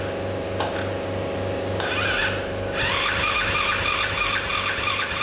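Small ATV engine turning over on its electric starter, fed through jumper cables because its own battery is dead, with a regular pulsing beat. About three seconds in it changes to a faster, steady rhythmic running sound.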